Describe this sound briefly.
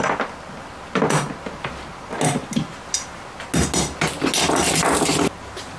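Irregular clicks, taps and knocks of hands handling a hard plastic polyethylene water tank and a small metal fitting.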